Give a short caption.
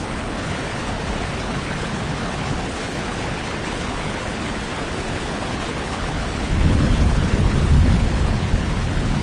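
Heavy rain falling on a metal shed, a steady dense patter and hiss.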